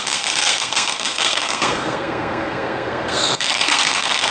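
Electric arc welding steel horseshoes: two tack welds, each a burst of sharp, fast crackling, the first about two seconds long and the second about a second and a half, with a short quiet gap between them.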